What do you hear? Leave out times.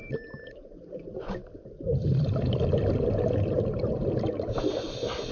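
Underwater sound picked up by a submerged camera: a diver's breathing through a scuba regulator.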